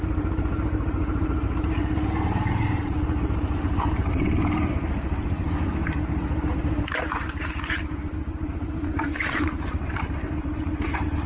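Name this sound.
motorcycle engine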